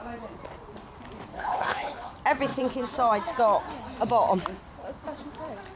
Efford Walk One: Efford Fort - Efford Fort
Plymouth, UK, 9 October 2010, 17:54